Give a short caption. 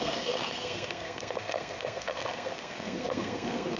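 Scuba diver breathing through a regulator, heard underwater.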